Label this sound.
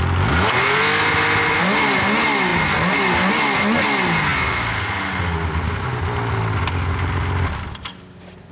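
snowmobile engine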